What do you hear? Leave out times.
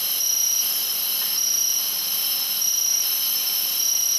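Jungle insect chorus: several steady, high-pitched insect drones at different pitches.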